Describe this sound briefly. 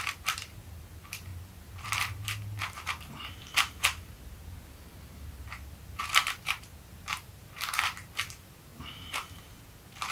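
A plastic 4x4 speed cube being turned fast by hand: faint runs of quick clicks and clacks as its layers snap round, broken by short pauses.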